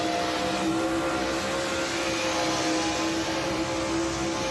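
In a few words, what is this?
truck engine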